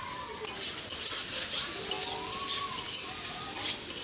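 A metal spatula scraping and stirring vegetables frying in a metal wok, over a sizzling hiss. Repeated scraping strokes against the pan start about half a second in.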